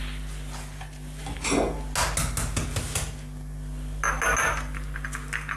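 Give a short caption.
Sharp taps and clicks of eggs being cracked against a saucepan and their shells handled.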